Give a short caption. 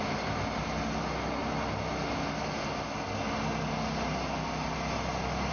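Steam traction engines running: a steady hiss of steam with mechanical clatter.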